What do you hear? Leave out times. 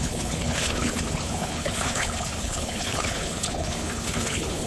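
Water and mud sloshing and splashing as a pair of oxen drag a wooden ladder leveller through a flooded paddy field, with scattered small splashes from hooves and feet, over a steady low hum.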